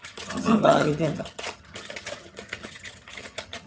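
Plastic snack packet crinkling and rustling in the hands as it is handled and opened, a dense run of small crackles through the second half.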